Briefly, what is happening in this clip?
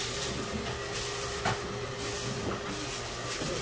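Clear plastic sheeting crinkling and rustling in short bursts as it is bunched up by hand.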